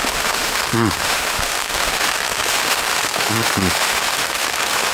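Rain falling steadily on the fabric of a Big Agnes Copper Spur tent, heard from inside. Twice a man's short low murmur is heard as he eats, about a second in and again past halfway.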